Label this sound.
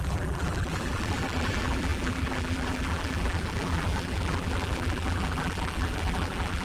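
bulldozer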